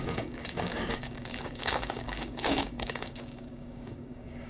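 A trading-card pack wrapper being slit and crinkled open. There are two sharper, louder crackles about two and nearly three seconds in, and it goes quieter near the end.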